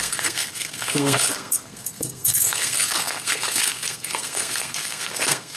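Crinkling and rustling of a parcel's yellow packaging as it is handled and unwrapped by hand: a dense, irregular run of crackles.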